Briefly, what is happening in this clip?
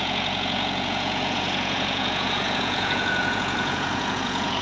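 BEML D50 crawler bulldozer's diesel engine running steadily while the machine pushes soil with its blade.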